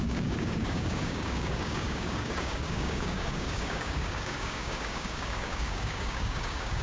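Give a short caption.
Steady rain with rolling thunder.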